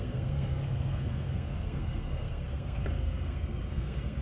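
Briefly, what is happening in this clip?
Bus engine and running gear heard from inside the passenger saloon while the bus is driving.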